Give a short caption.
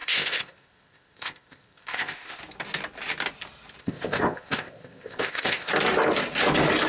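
Thin metal foil shielding crinkling and tearing as it is peeled by hand off the back of an LCD panel, in several stretches of dense crackling with short pauses between.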